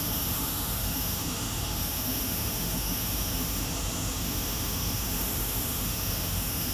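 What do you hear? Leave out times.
Steady hiss of blowing air from a hot air rework station.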